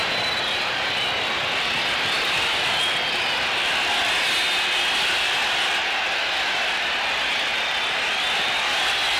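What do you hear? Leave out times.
Stadium football crowd: a steady wash of crowd noise.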